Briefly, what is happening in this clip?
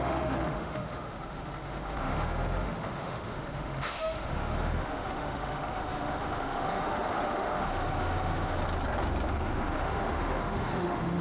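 Dump truck engine running at raised, wavering revs while the tipper bed is raised to dump soil.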